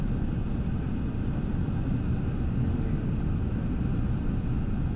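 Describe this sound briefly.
Steady low rumble of a moving vehicle's engine, even and unbroken.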